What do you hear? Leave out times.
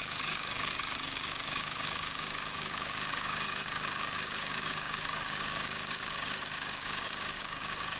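Mamod toy stationary steam engine running fast, its small oscillating cylinder chuffing in a rapid, steady rattle.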